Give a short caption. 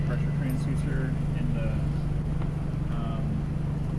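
A steady low mechanical hum that holds constant under indistinct talking.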